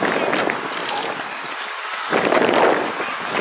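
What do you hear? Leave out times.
Indistinct voices that come and go in swells, with many scattered short clicks and knocks.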